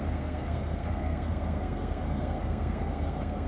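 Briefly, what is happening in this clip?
Diesel shunting locomotive R152's engine running with a steady low drone, growing slowly louder as the locomotive moves closer.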